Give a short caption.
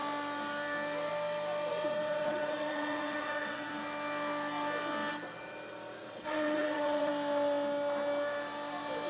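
CNC engraving machine cutting labels into an engraving-laminate plate: a steady motor whine over a hiss of cutting, with stepper-motor tones gliding up and down as the head moves between strokes.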